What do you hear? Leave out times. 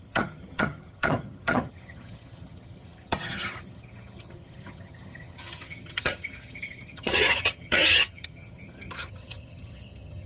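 Cooking utensils working against pots and bowls.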